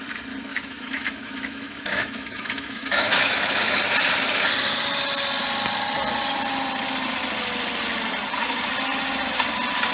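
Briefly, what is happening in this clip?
Drill press running with a steady hum, its two-inch hole saw pressed into a B20 bronze crash cymbal.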